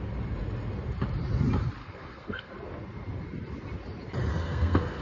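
Articulated Amsterdam tram passing: a low rumble of steel wheels on rails with a few sharp clicks. The rumble drops about two seconds in as the tram goes by, and a louder rumble starts abruptly near the end.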